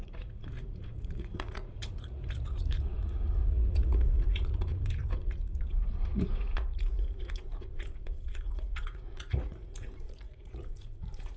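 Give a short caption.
Close-miked wet chewing and lip smacking of rice and oily curry eaten by hand, with squelching as the fingers mix rice and curry on a steel plate.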